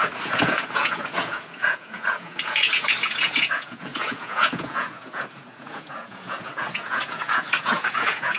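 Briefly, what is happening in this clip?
Two wheaten terriers play-fighting: dogs panting and scuffling in irregular bursts.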